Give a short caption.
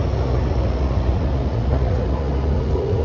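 Tokyo Metro 05 series electric commuter train heard from inside the carriage: a steady rumble of wheels on rail with a motor whine that falls slowly in pitch as the train slows.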